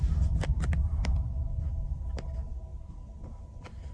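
Low road and engine rumble heard inside a moving car, fading toward the end, with a few light clicks scattered through it.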